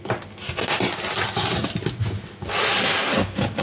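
A knife cutting and scraping at packing tape on a cardboard box. A string of sharp taps and knocks against the box comes first, then a steady scrape a little under three seconds in.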